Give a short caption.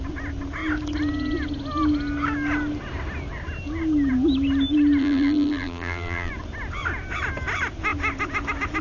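Male greater prairie chickens booming on their lek.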